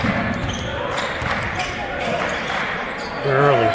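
Basketball being dribbled on a hardwood gym floor, faint knocks over a steady low murmur of players' voices and a small crowd in the gym.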